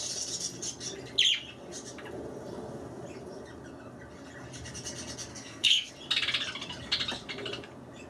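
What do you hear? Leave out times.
Pet budgerigars chirping and chattering.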